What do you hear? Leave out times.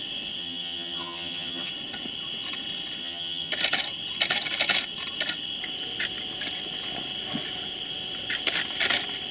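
Night-time insect chorus: steady high-pitched trilling at several pitches.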